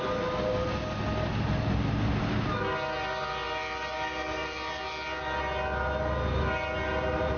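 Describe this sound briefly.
Diesel locomotive air horn sounding a chord in a series of long blasts with short breaks, as Norfolk Southern locomotives move away. A low engine and rail rumble runs under the horn.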